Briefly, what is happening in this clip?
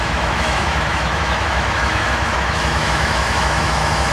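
Loaded coal train rolling past: a steady rumble and clatter of wheels on rail.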